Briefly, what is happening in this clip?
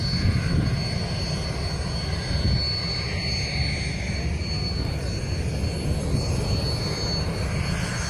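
Firefighting aircraft engines, a steady drone from the water-bombing planes and helicopters working over the fire, with wind rumbling on the microphone.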